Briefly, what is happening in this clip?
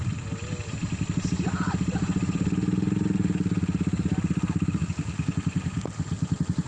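Small motorcycle engine running under load as the bike is ridden slowly through deep mud and standing water, its note rising and falling with the throttle.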